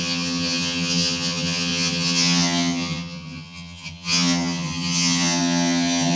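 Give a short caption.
Supercharged V8 of a Camaro ZL1 on a drag-strip pass. A loud steady engine sound comes first.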